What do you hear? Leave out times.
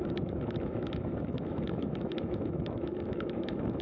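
Road bike riding over rough, cracked asphalt: a steady rumble and hum from the tyres and bike with wind on the microphone, broken by frequent small rattles and clicks from bumps in the surface.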